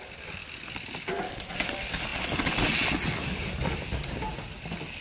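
Downhill mountain bike going through a corner on loose dirt: tyres rolling and sliding in a noisy hiss that builds to a peak about halfway and fades, with scattered clicks and rattles from the bike.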